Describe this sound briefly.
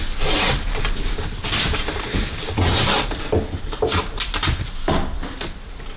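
Masking tape being pulled off the roll and pressed and rubbed down by hand along a dishwasher's rubber door seal. It comes as a series of irregular, short, noisy strokes.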